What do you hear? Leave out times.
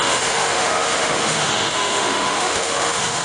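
String trimmer (weed eater) running steadily while it cuts down tall weeds, its motor note wavering up and down with the throttle and the load.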